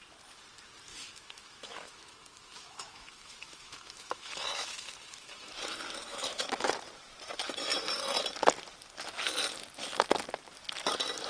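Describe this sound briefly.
Fried insects being scraped out of an oily wok with a knife blade and dropped onto a banana leaf in a woven basket. After a few light taps, rustling, crackling scrapes come in repeated bursts, with faint oil sizzle under them.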